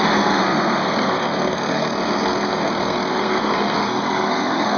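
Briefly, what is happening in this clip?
Snapper rear-engine riding mower's small engine running steadily at idle while it smokes heavily.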